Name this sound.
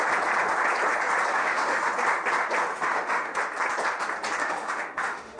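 applause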